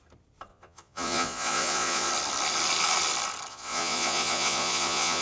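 Power ratchet running steadily, spinning out the E-Torx bolt at the steering column joint. It starts about a second in, after a few light clicks, and breaks briefly about three and a half seconds in.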